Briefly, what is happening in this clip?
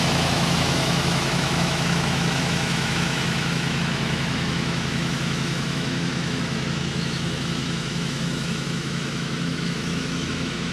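Walker ride-on mower's engine running steadily, fading as the mower moves away.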